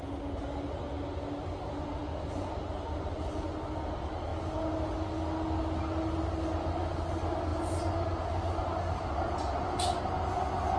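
Siemens SD660 light-rail car under way, heard from inside: a steady low rumble of wheels on the track with a faint motor whine that rises slowly in pitch as the train gets louder. A couple of brief sharp clicks near the end.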